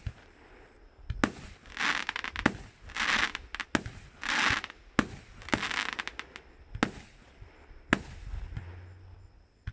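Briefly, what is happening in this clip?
Fireworks going off.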